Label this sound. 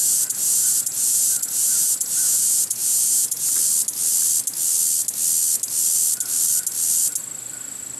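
insect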